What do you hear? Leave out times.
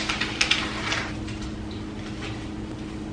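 Laptop box packaging being handled.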